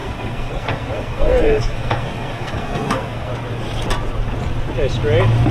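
Toyota 4Runner's 4.7 L V8 running at low revs as the truck crawls over a rock ledge, a steady low hum that grows a little louder near the end. A few short sharp knocks are scattered through it, with faint voices in the background.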